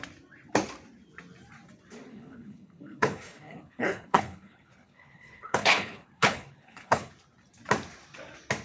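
Repeated chopping strikes into a tree branch being cut down, about a dozen sharp knocks at an uneven pace.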